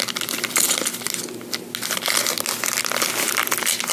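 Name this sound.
plastic bag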